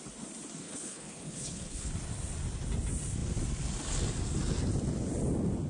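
Wind buffeting the microphone, a low rushing noise that grows louder about one and a half seconds in.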